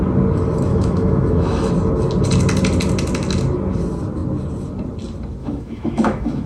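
A quick run of light clicks and rustling, then a few separate sharp clicks near the end, over a low steady hum.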